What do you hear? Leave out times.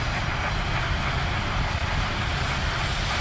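A train rolling past with wheels clattering on the rails.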